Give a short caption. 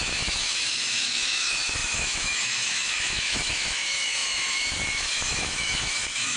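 Corded circular saw cutting through plywood sheets in three long runs, its motor whine wavering with the load. It stops briefly between runs, and after the last cut the motor winds down in a falling whine.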